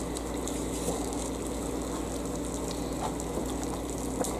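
Ground beef sizzling on a George Foreman grill's hot plate, a steady faint frying sound with scattered crackles as the fat renders out, and one sharper click near the end.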